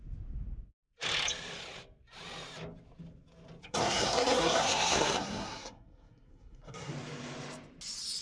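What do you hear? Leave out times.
Power tool work in short separate bursts.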